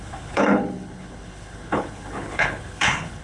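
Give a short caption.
A steel shovel scraping and knocking on a steam locomotive's smokebox and a metal barrow in irregular clanks and scrapes as the smokebox is shovelled clear of accumulated cinders and fly ash.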